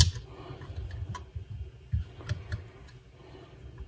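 Small metal and plastic parts of a Hi-Capa airsoft pistol's lower frame clicking and tapping as they are pressed and seated by hand: one sharper click about a quarter second in, then a few faint taps.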